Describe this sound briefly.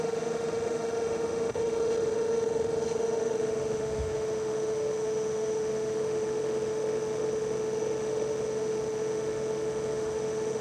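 Metal lathe running with a steady hum as its spindle turns and the tool cuts a Morse taper No. 4 on a metal bar in an automated multi-pass cycle.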